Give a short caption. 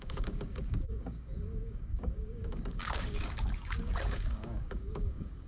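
Clicks, knocks and rattles of rod, reel and gear handled on a fishing kayak, over a low rumble of wind and water on the microphone.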